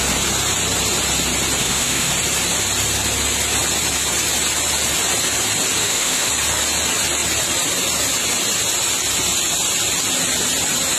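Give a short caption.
Steady rushing of water, an even loud hiss that does not change even when the view turns away from the water.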